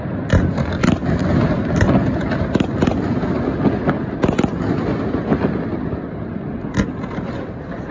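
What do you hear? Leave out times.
Fireworks display.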